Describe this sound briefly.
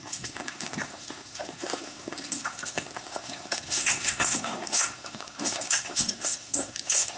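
A litter of puppies suckling at their mother.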